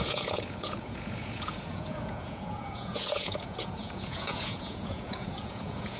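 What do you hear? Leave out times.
Handfuls of wet, washed rice dropped into a pot of water, making several short splashes.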